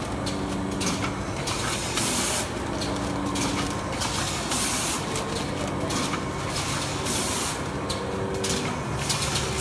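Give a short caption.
Rotary premade-pouch packing machine running.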